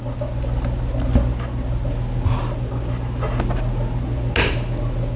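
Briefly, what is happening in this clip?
Steady low hum with faint clicks of a USB plug being handled and pushed into a Raspberry Pi's port.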